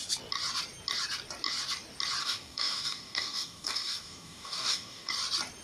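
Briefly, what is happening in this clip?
Fingers rolling rice-flour dough into small chushi strands on a plate.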